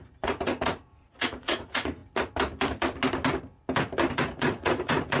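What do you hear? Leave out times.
Wooden mallet tapping repeatedly on a metal combination plough plane, driving its seized fence along the rods.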